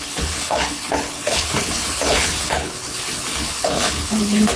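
Onions and spices frying with a steady sizzle in oil in a metal karahi, while a metal spoon stirs them, scraping and clinking against the pan several times.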